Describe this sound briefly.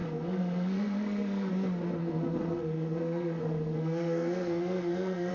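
TC 850 race car's engine heard from inside the cockpit, running hard with its pitch climbing slowly along the straights.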